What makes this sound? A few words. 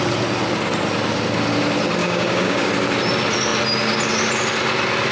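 car engine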